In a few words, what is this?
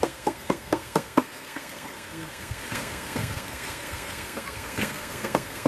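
cleaver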